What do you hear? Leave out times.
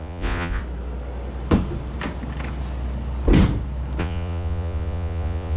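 Scattered knocks and clicks of a travel trailer's interior doors and latches being handled.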